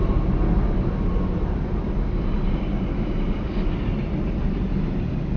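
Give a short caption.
Freight train wagons loaded with steel rolling past on the rails, a steady low rumble that slowly grows quieter.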